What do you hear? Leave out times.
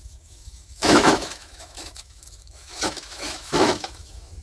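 Several short scraping, crunching noises as snow-covered birch logs are shifted on a wooden log sled.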